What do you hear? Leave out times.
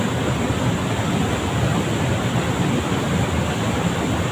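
Waterfall pouring down a rock face into a shallow pool: a steady, even rush of falling and churning water.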